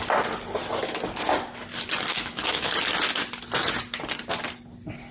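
Clear plastic bag crinkling and rustling as a plastic-wrapped gun stock and receiver are pulled out of the box and unwrapped, with a couple of sharp crackles in the first second and a half.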